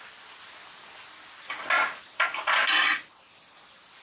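Metal rings of a dreamcatcher frame knocking and rattling as the frame is handled: one sharp knock about halfway through, then a brief clatter of several quick knocks, over in about a second and a half.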